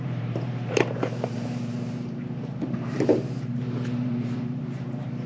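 Steady hum of an engine running, with a couple of light metallic clinks of nails being handled, about one second and about three seconds in.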